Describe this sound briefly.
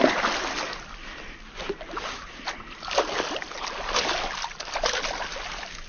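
Water splashing and sloshing around a small boat.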